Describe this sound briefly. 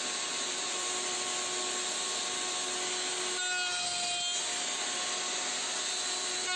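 A table-mounted router runs with a steady whine while its straight bit cuts box-joint slots in an oak workpiece.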